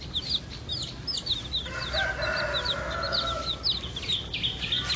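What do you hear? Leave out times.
Baby chicks peeping.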